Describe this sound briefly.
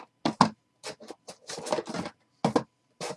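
A cardboard case being opened by hand, with its flaps folded back and shrink-wrapped card boxes slid out against the cardboard. It makes a string of short, irregular scrapes and rustles.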